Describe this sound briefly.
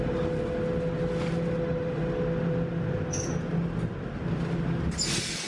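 Lisbon Metro train running through a tunnel: wheels rumbling on the rails, with a motor whine that rises in pitch as it pulls away.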